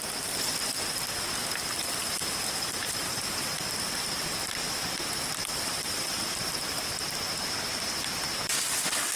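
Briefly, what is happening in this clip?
Campfire embers under a spit-roasted duck crackling with scattered soft pops, over a steady high insect drone.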